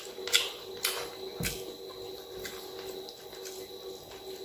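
Close-up eating sounds: chewing a mouthful of dal and rice with a few sharp wet mouth clicks, and the soft squish of fingers mixing rice and dal on the plate. A faint steady hum runs underneath.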